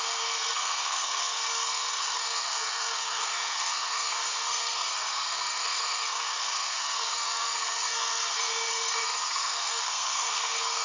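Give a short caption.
CNC router running steadily while its spindle and engraving bit cut lettering into a board: an even whir with a thin high whine over it.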